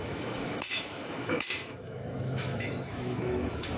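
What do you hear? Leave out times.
Hammer striking metal engine parts while a bearing is replaced in a Honda S90 engine.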